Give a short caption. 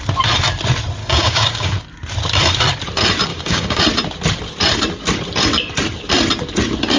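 Hand-cranked rotary toka cutter chopping fresh spinach.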